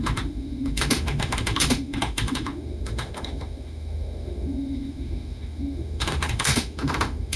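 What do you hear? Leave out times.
Typing on a computer keyboard: irregular runs of quick keystrokes broken by short pauses, with a louder burst of keys late on.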